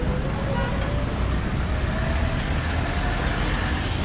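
Busy road traffic: a steady rumble of passing vehicles, with one engine rising slowly in pitch.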